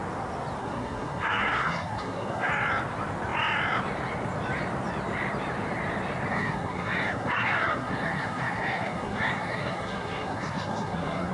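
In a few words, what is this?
crow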